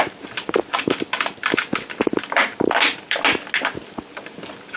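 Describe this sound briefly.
Kitten pawing and scrabbling at a plastic gallon water jug and trampling tissue paper: irregular taps and clicks on the plastic mixed with crinkling and rustling.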